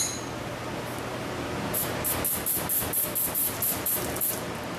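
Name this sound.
spray can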